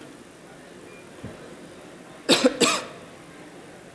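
A man coughing twice in quick succession into a lectern microphone, about two and a half seconds in.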